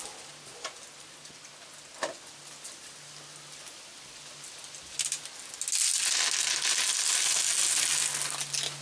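Dry kibble poured from a metal pan onto wooden deck boards, a dense rattling patter of small hard pieces. It starts about six seconds in and lasts about three seconds.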